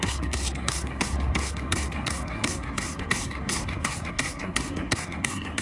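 Trigger spray bottle squirting water in quick repeated sprays, about four or five short hisses a second.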